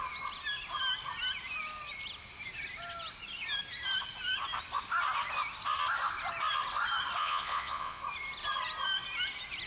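Tropical rainforest ambience: many birds chirping and whistling in short calls over a steady high hum. From about halfway through there is a louder run of rapid calls lasting about three seconds.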